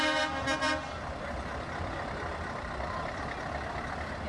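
Truck air horn sounding in short blasts over the first second, over the steady low rumble of a Scania S650 V8 diesel tractor unit pulling away; after the horn stops, only the engine's low rumble remains.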